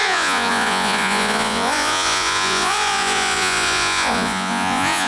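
Small nitro engines of radio-controlled model cars running, with a high buzzing pitch that rises and falls as the throttle is worked. For a while near the middle two engines are heard at once at different pitches.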